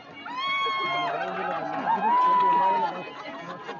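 Festival crowd noise with two long, high-pitched held calls, the second and louder one about two seconds in.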